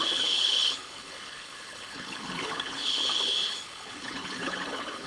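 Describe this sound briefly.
A diver breathing underwater through a demand regulator.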